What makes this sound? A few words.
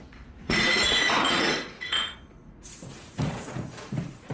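glassware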